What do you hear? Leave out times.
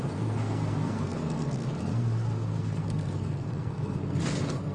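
Car engine heard from inside the cabin while lapping a circuit. The revs climb under acceleration several times and drop back at each lift or gear change.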